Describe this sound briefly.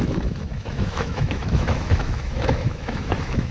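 Wind rumbling on the camera microphone as a mountain bike rides down a trail, with the bike's clicks and rattles over rough ground.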